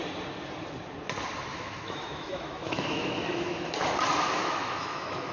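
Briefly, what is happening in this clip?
Badminton rackets striking a shuttlecock in a fast rally.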